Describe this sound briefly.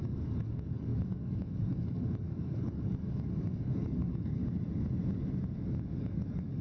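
Airliner cabin noise: a loud, steady, low rumble of the jet engines and the airflow past the fuselage, heard from inside the cabin.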